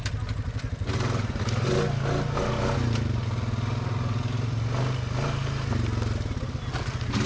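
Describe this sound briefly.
ATV engine running at a steady pace.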